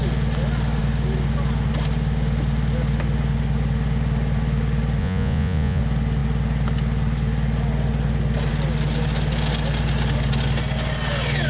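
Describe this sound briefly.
Engine of an off-road trial vehicle bogged in deep mud, running steadily at low revs.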